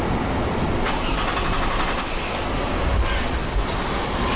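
Toyota Alphard engine running at idle just after starting, circulating freshly added power steering fluid through the pump as part of a flush. A high hiss joins it for about a second and a half, a little over half a second in.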